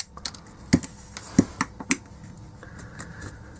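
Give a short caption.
Small flat screwdriver scraping and prying under the glued plastic dome of an Ikea LED bulb.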